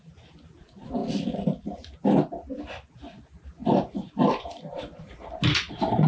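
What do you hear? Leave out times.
Large fabric scissors cutting through a paper pattern laid on doubled fabric: snip after snip.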